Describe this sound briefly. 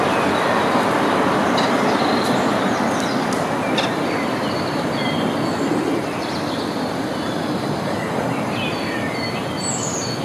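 Outdoor background noise.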